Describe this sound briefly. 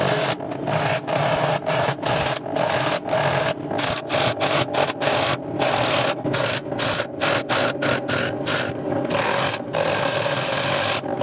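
A gouge cutting the inside of a cherry bowl spinning on a wood lathe.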